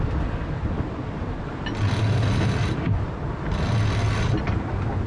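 A sailboat's line hauled by hand through its block in two pulls, each a rushing run of rope about a second long, with a sharp knock between them, over steady wind and sea noise.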